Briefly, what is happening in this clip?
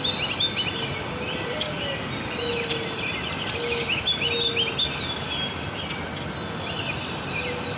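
Wild songbirds singing and chirping over a steady outdoor hiss.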